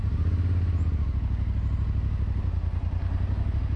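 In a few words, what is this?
motorcycle engine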